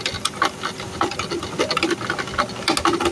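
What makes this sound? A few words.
clicks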